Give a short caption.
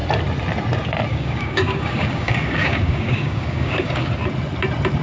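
Spinach pakoras sizzling as they deep-fry in oil in a clay karahi, with a metal spoon stirring them and clicking against the clay pot several times.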